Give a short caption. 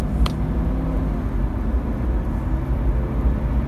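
The supercharged 4.0-litre V8 of a 1999 Daimler Super V8 heard from inside the cabin on the move: a steady low rumble of engine and road noise.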